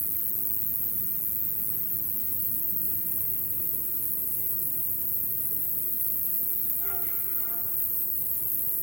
zooming on a cricket, long sustain chirp
Polska, European Union, 5 July 2013